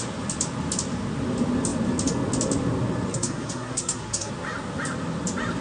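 Birds calling: many short, sharp high chips at irregular intervals over a steady low rumble, with a few lower, harsher calls about four and a half seconds in.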